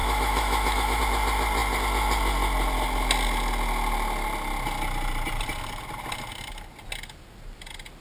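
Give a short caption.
Dirt bike engine running steadily.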